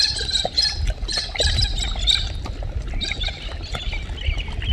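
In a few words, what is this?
birds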